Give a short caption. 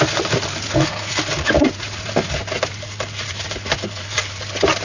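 Hands working on a headlight assembly.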